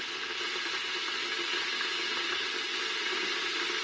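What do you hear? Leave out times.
Philips stainless-steel electric kettle heating water: a steady hiss from the heating element and water.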